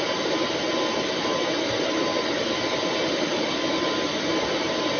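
Steady, even hiss with a faint, steady 1 kHz test tone beneath it: the CB receiver reproducing the generator's 1 kHz-modulated test signal.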